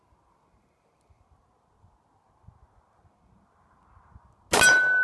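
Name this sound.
pistol shot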